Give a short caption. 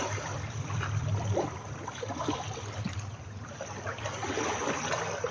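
Choppy lake water lapping and splashing.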